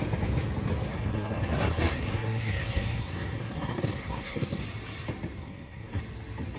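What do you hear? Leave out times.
Freight train of centerbeam flatcars and tank cars rolling past close by: steel wheels clattering and rumbling on the rails, with thin wheel squeal.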